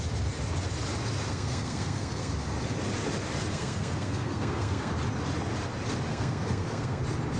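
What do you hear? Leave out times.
Double-stack container well cars of a freight train rolling past, a steady loud rumble of steel wheels on the rails with clicking over the track.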